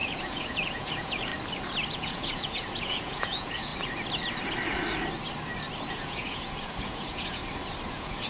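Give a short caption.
Small birds singing and chirping over a steady outdoor background hiss.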